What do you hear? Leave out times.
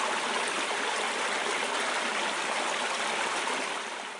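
Water spilling over a low dam's spillway.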